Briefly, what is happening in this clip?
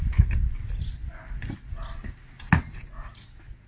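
Basketball bouncing on concrete paving slabs: a string of sharp bounces at uneven spacing during footwork drills.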